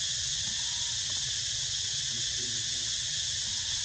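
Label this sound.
insects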